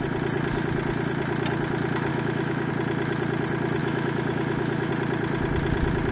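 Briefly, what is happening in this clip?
Kubota compact tractor's diesel engine running steadily at idle.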